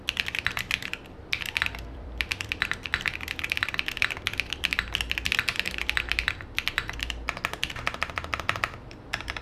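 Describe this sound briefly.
Typing on a TKD Cycle 7 custom mechanical keyboard with BSUN Raw linear switches, DCX keycaps and an aluminium plate, built with gasket strips and case foam: rapid keystroke clacks with a couple of short pauses.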